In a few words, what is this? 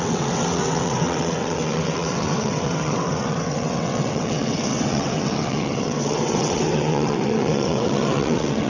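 motor scooter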